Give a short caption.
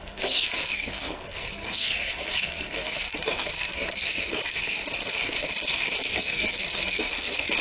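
Busy rattling and clinking of small hard objects.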